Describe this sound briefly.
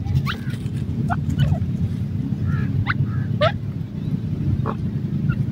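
Grey francolin (teetar) calling softly: short, high, thin chirps at irregular intervals over a low steady rumble.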